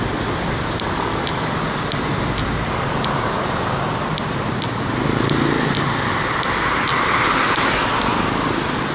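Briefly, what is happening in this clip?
Steady city street traffic noise, swelling a few times as vehicles pass.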